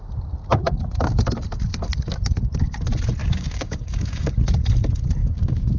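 Wind rumbling on the microphone, with a run of irregular clicks and knocks from about half a second in as a spinning rod and reel are handled aboard a kayak.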